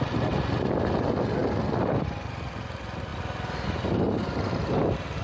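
Hero Honda CD 100 Deluxe motorcycle's single-cylinder four-stroke engine running steadily while the bike is ridden along a road. Rushing noise swells twice, in the first two seconds and again around four to five seconds in.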